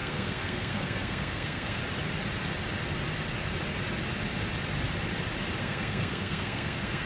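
Airbus A319 rolling along the runway, heard from inside the cockpit: a steady roar of engine and airflow noise over a low rumble from the wheels on the runway.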